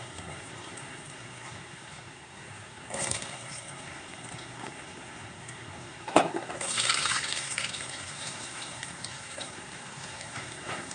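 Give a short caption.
Cubed raw potatoes frying in hot mustard oil in a steel kadai: a steady sizzle. Several louder bursts of crackling come as more potato pieces are dropped into the oil.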